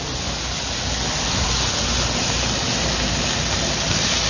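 Food frying in a non-stick pan over a gas burner, a steady sizzling hiss while it is stirred with a wooden spatula.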